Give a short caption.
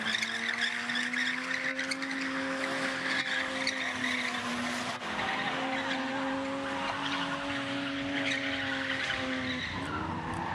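Drift cars sliding sideways under power, their engines revving hard and rising and falling in pitch with the throttle, over a steady screech of spinning tyres.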